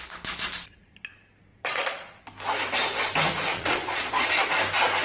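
Quick light hammer taps on a thin brass strip over a small bench anvil in the first second. After a pause, a hand file rasps steadily back and forth across a small brass strip.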